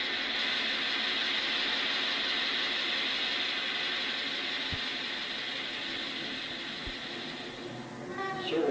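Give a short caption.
A steady, loud rushing noise from a film clip's soundtrack played over the room's speakers.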